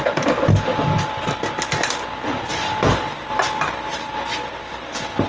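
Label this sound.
food chopper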